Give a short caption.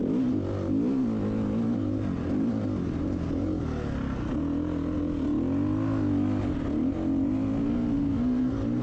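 Motocross bike engine being ridden hard, its revs rising and falling again and again, heard close up through an onboard GoPro camera.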